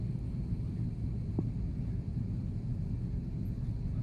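Airbus A330-300 cabin noise heard from a window seat behind the wing: a steady low rumble of its Pratt & Whitney engines and airflow on descent. A single short tick sounds about one and a half seconds in.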